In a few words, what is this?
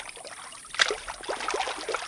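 water splashing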